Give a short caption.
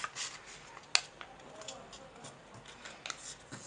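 A sheet of paper being folded and creased by hand: rustling and sliding with sharp crinkles as the folds are pressed flat, in bursts several times with quiet pauses between.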